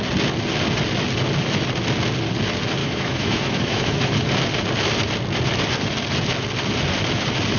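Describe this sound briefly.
Heavy thunderstorm rain beating on a moving car's roof and windscreen, heard from inside the car together with tyre spray on the flooded road.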